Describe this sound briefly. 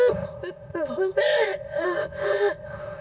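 A woman's distressed vocalising.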